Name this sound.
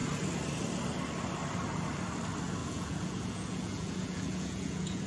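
background noise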